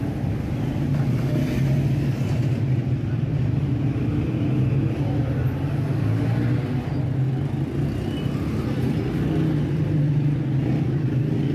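Street traffic: a steady low rumble of motor vehicle engines running.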